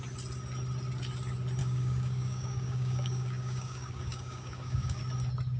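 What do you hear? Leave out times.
A steady low mechanical hum, like a motor or engine running.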